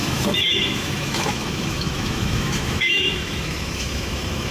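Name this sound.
vehicle horn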